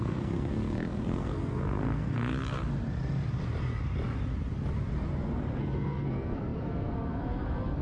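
Dirt bike motors running and revving, their pitch rising as they speed up, over a steady loud rumble.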